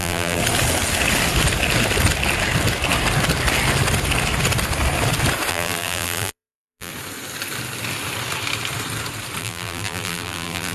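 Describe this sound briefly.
American Flyer S-gauge toy steam locomotives running on metal sectional track, a steady rumble and clatter of wheels and motors over rail joints and a crossover.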